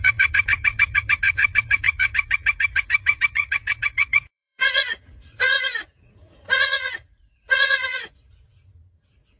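A frog's rapid pulsed call, about eight pulses a second, that stops about four seconds in. It is followed by four short bleats from a wild goat, about a second apart.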